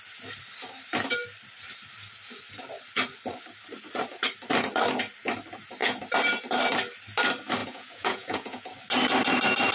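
A metal spoon scraping and clinking against a metal pan as sliced mushrooms are stirred into a frying onion-and-spice masala, over a faint steady sizzle. The strokes come irregularly at first, then turn into a fast, louder run of scraping near the end.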